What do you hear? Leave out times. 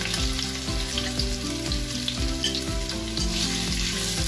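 Chicken breast pieces sizzling as they fry in hot oil with ginger, garlic and green chilli in a nonstick frying pan, with the scrapes and clicks of a slotted spatula stirring them.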